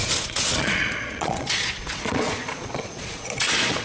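A plastic bag rustling briefly, then footsteps and a few small knocks on a concrete floor, with one sharp knock about halfway through.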